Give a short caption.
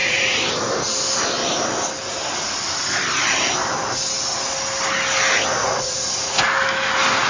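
Dyson DC33 vacuum cleaner switching on.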